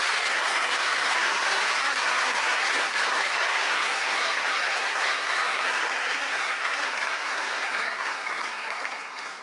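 Audience applauding, a dense steady clapping that fades away over the last second or so.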